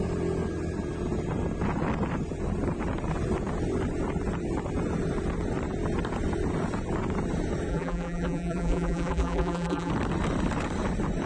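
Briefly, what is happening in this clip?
A motor two-wheeler riding along, its steady engine drone mixed with wind buffeting the microphone.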